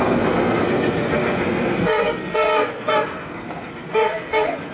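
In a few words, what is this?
steam locomotive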